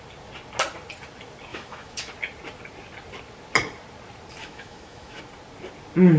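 Eating noodles with a metal fork from a ceramic plate: sharp clicks of the fork on the plate about a half, one and a half and three and a half seconds in, with faint chewing and mouth sounds between. A short hummed "mm" falls in pitch near the end.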